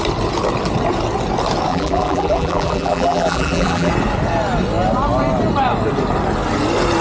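Outdoor crowd ambience: faint chatter of passers-by, clearest in the middle, over a steady low rumble.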